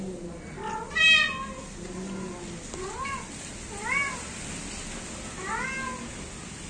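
Persian cat meowing four times: one loud meow about half a second in, then three shorter, softer meows that rise and fall in pitch.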